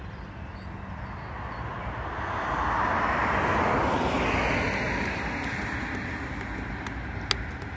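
A car passing by: a smooth rush of tyre and engine noise that swells to a peak three to four seconds in and then slowly fades. A sharp click comes near the end.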